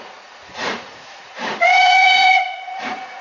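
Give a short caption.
S&DJR 7F 2-8-0 steam locomotive No. 88 starting away with its train.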